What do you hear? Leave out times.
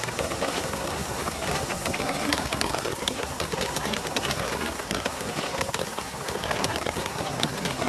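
Helicopter rotor and engine noise heard from aboard a doors-off helicopter, mixed with wind rushing over the microphone. It runs steadily.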